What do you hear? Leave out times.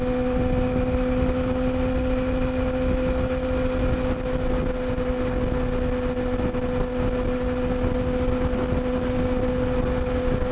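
Kawasaki ZX-10R's inline-four engine, breathing through a Graves full titanium race exhaust, holding a steady cruising note at freeway speed, its pitch drifting only slightly, over a low rush of wind and road noise.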